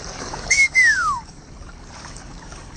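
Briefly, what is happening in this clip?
Repeated loud whistles, each a short held note that slides steeply down.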